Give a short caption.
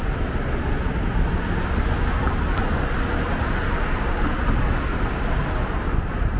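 Steady downtown street traffic: cars and other vehicles running past, a continuous low rumble with no distinct event standing out.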